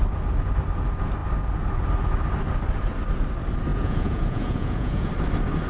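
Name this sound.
van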